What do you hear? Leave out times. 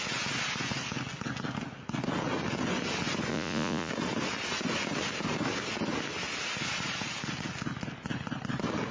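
Fireworks display going off: rapid, overlapping bangs and pops from bursting aerial fireworks, continuing with only a few short lulls.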